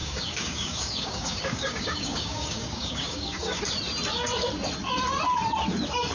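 Birds calling, a run of short chirps and clucks that grow louder and more frequent over the last few seconds.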